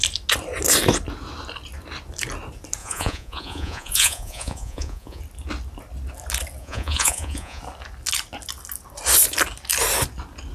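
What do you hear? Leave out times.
A man chewing and biting mouthfuls of spiced chicken liver and gizzard with paratha, with wet smacking mouth sounds in irregular short clicks. One louder bite or smack comes late on.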